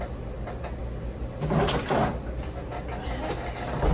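Refrigerator door and its contents being handled: a knock about one and a half seconds in, then a sharper, louder thud about two seconds later, like the door being shut.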